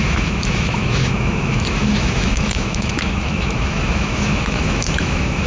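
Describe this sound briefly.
Salt-grilled king prawns being peeled by hand, the shells cracking in scattered sharp clicks and crackles, with some chewing, over steady background noise.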